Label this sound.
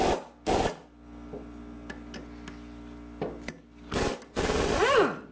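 impact driver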